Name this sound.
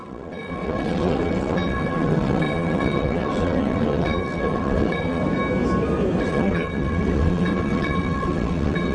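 steam whistle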